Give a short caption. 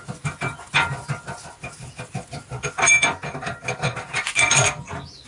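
Steel parts of a bush press tool clicking and clinking as its cups and nut are turned along the threaded rod by hand.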